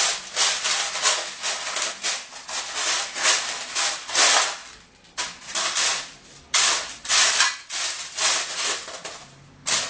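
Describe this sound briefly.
Metal screws and small drawer fittings clattering and clinking in an aluminium tray as they are stirred and picked through by hand: a dense run of clicks with a couple of short pauses.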